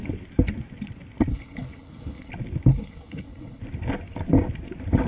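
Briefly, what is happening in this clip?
Muffled water movement and knocks picked up by a submerged camera.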